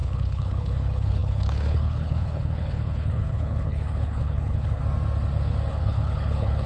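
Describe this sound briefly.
Ford 4000 tractor engine running steadily close by while it works a front-loader bale grapple.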